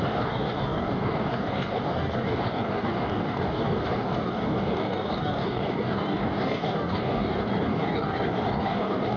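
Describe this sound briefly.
WDM3D ALCO diesel locomotive's engine running.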